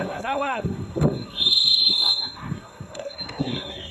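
Referee's whistle blown in one long, loud blast about one and a half seconds in, with a second blast starting near the end: the whistle ending the first half. Shouting voices around it.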